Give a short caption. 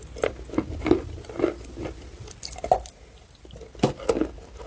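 Close-up wet chewing and biting of paste-coated chalk: soft crunches and squishy, sticky mouth sounds in quick succession, with a couple of short pauses.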